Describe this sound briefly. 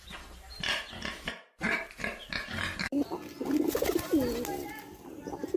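A run of different bird sounds one after another.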